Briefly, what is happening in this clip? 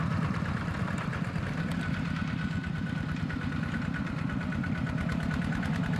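Single-cylinder diesel engines of Kubota two-wheel walking tractors running steadily under load while ploughing.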